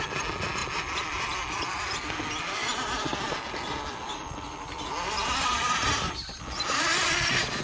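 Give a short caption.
Electric RC rock crawler's motor and geared drivetrain running under load, with its tyres scrabbling and grinding on granite as it climbs a steep rock line.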